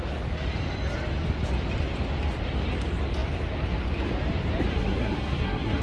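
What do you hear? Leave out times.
Indistinct chatter of people talking outdoors over a steady low rumble of outdoor noise.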